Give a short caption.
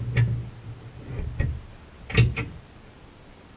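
Dishwasher heard from inside its closed tub.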